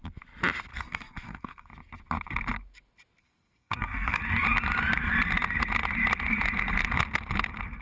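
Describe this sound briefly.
Remote-controlled toy car's electric motor whining and its drivetrain rattling as it drives over grass and pavement.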